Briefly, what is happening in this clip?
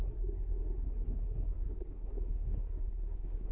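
Cessna Skyhawk's piston engine running steadily at low power as the plane taxis onto the runway to line up for takeoff: an even drone with a deep rumble.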